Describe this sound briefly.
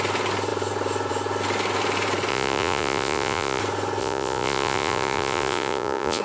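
Small lathe motor running steadily with a low hum, as a hand thread chaser cuts into the spinning ebonite pen section, adding brief higher scraping a few times.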